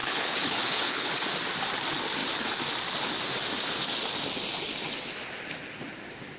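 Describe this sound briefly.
Shallow river water rushing over flat rock slabs as a steady noise.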